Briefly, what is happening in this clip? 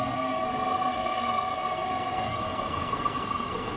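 JR Kyushu 885 series electric train rolling slowly along a platform and braking to a stop.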